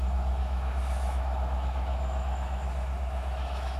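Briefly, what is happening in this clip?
Freight train of covered hopper cars rolling past with a fast, even clatter of wheels over the rail joints.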